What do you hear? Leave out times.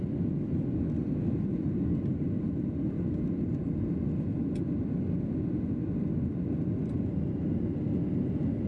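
Inside the cabin of a Boeing 737-800 during takeoff and initial climb: the CFM56-7B turbofan engines running at takeoff power with rushing airflow, a loud, steady, deep noise that holds unchanged throughout.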